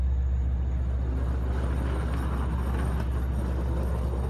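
Diesel-hauled Long Island Rail Road train idling at a station platform: a steady low drone from the diesel engine, with faint higher noise swelling and fading in the middle.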